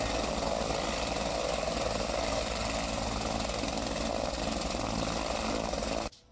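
An engine running steadily under a loud rushing hiss, cutting off suddenly near the end.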